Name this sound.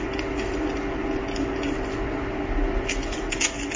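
3D printer part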